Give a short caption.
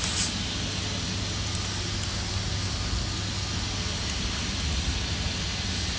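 A steady low rumble of outdoor background noise.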